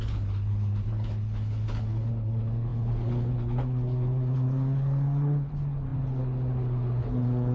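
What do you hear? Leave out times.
Honda Accord Euro race car's K24 2.4-litre four-cylinder engine driven hard on track, heard from inside the stripped cabin.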